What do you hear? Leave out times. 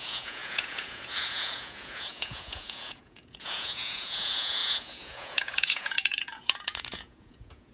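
Aerosol spray-paint can spraying in a steady loud hiss.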